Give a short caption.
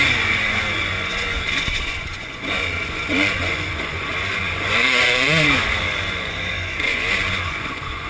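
Kawasaki KDX200 two-stroke single-cylinder dirt bike engine under riding load.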